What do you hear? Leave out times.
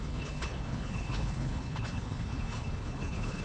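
A large vehicle's engine running close by.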